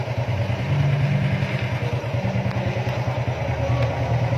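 Small engine idling steadily, with a rapid, even low throb.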